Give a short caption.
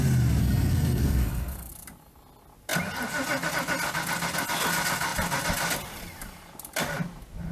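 Ford F-150's 5.8-litre 351 Windsor V8 being cold-started in deep cold on a jump pack after sitting for weeks with a dead battery: it is cranked in three bursts with two short pauses.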